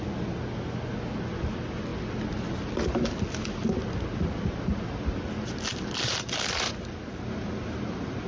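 A wooden beehive being opened: a few sharp knocks about three to five seconds in, then two longer bursts of scraping and crinkling around six to seven seconds as the cover comes off the hive box. A steady low hum runs underneath.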